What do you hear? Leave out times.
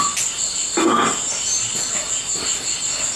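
Insects chirring steadily in a continuous high-pitched trill.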